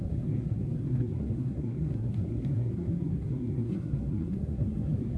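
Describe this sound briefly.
Steady low roar of a jet airliner's cabin noise in flight.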